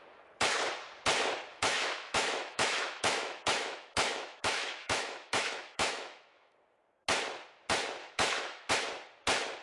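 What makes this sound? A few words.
rifle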